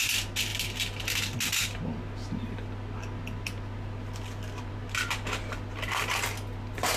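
Small metal clicks and rattles of a hand screwdriver and its bits being handled while the bit is changed. The clatter comes in two bursts: one starting just after the beginning, the other about five seconds in.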